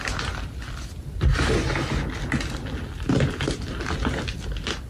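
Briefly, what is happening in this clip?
Hands squeezing and crumbling a heap of powdered gym chalk (magnesium carbonate) in a metal tray, making irregular soft crunches and rustles that come in clusters as the hands clench and release.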